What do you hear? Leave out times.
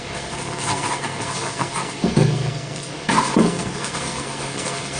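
An oil-paint brush scrubbing faintly on canvas.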